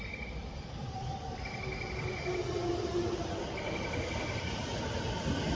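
Toei 10-300 series electric train pulling into the station and braking, its motors whining in shifting pitch and growing louder as it comes alongside. A high beep sounds about every two seconds, each lasting about a second.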